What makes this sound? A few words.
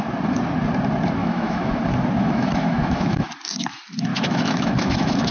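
box handling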